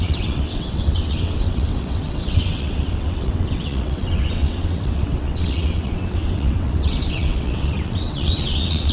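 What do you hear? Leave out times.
Woodland songbirds singing.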